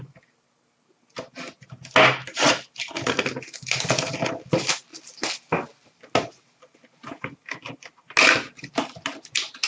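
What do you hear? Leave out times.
A sealed trading-card box being opened by hand: clear plastic wrapping torn and crinkled, and cardboard and cards handled, in irregular bursts of rustling with sharp clicks and short pauses.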